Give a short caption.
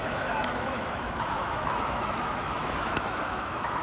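Pickleball paddles hitting a hard plastic ball, with irregular sharp pops from the rally and from neighbouring courts, over a steady hubbub of many voices in a large indoor hall.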